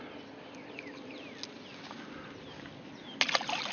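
Birds giving short, falling chirps in the background, then about three and a half seconds in a brief splash as a yellow bass is dropped back into the lake.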